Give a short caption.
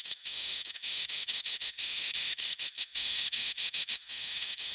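A cylindrical diamond sharpening rod is filed along the scallops of a serrated bread knife clamped in a guided sharpener.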